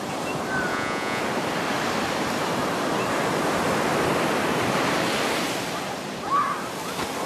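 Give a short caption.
Surf breaking and washing up on a sand beach, with wind buffeting the microphone as a low rumble in the first part.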